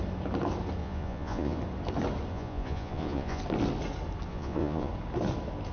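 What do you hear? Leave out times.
Footsteps of a bearer party in boots climbing stone steps slowly under a coffin.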